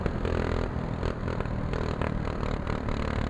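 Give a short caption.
Go-kart engine running at speed, heard from on board.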